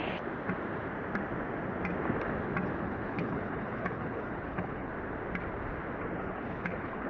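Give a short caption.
Steady rushing noise of surf and wind on the microphone.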